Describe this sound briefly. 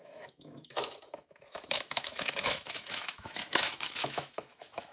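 A Panini Select trading-card hanger box being torn open by hand.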